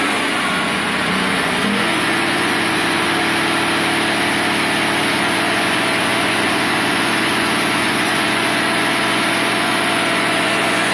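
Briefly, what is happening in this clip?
Caterpillar 140H motor grader's diesel engine running steadily while grading.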